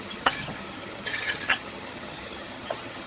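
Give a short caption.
Steady high-pitched insect chirring, with a few scattered light clicks and knocks.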